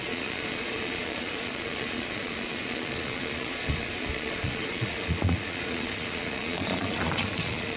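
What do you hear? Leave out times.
Hand-held hair dryer running steadily with a constant whir, blowing dry freshly washed fidget toys.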